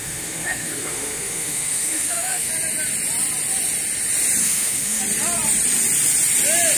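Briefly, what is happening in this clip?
Car-wash ambience.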